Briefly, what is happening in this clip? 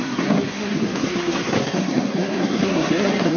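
Freight train of covered hopper cars rolling past close by, its steel wheels clicking steadily over the rail joints.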